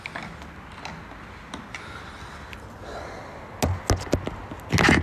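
Handling noise from a phone being moved and set in place: a few sharp knocks and taps near the end, loudest in a quick cluster at the very end.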